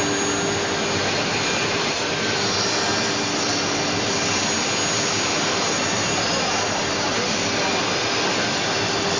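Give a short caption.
Steady, loud machinery noise of a trade-show hall, with a constant low hum running under it.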